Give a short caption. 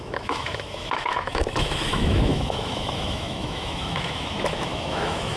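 BMX bike riding over skatepark concrete.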